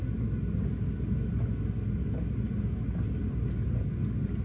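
Steady low background rumble, with a few faint soft clicks.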